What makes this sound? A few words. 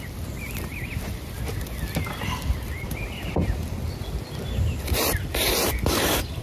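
knife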